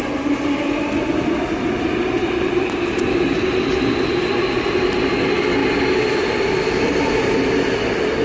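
Seoul Subway Line 7 electric train pulling away from the platform and picking up speed. Its wheels and running gear make a steady running noise, with a faint high whine slowly climbing in pitch.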